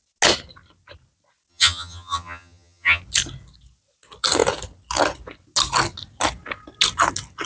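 Close-miked chewing and biting of crunchy food: sharp, irregular crunches, a few at first, then coming faster and denser from about halfway through.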